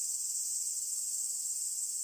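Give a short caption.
Niinii cicada (Platypleura kaempferi) singing: a continuous, steady, high-pitched shrill buzz.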